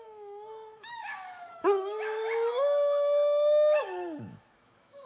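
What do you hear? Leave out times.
A dog howling in a run of long, wavering howls that slide up and down in pitch, the last few louder and more ragged.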